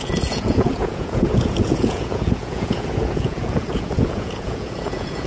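Wind buffeting the microphone: a rough, low rumble that rises and falls with the gusts.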